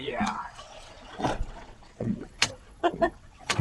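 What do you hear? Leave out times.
Indistinct talk on a small boat.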